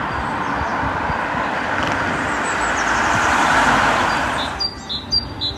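Steady outdoor rushing noise, like wind or distant traffic, that swells and fades, then drops away about four and a half seconds in to birdsong: a small bird chirping repeatedly, about two chirps a second.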